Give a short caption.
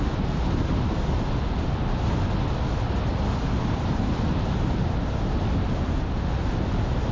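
Steady wind noise rushing over a hood-mounted GoPro's microphone on a moving Jeep, mixed with the low rumble of the tyres on the road.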